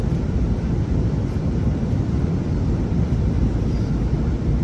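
Steady, deep cabin noise of a jet airliner in cruise: the even rumble of engines and airflow.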